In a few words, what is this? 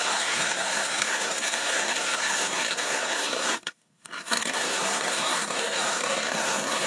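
ice auger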